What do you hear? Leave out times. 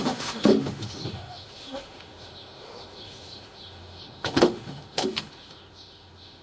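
Birch logs thrown down from a truck bed landing on a log pile with wooden knocks.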